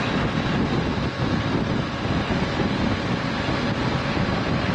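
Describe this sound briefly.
Triumph Street Triple RS motorcycle cruising at a steady speed: its 765 cc three-cylinder engine drones evenly under heavy wind rush over the microphone.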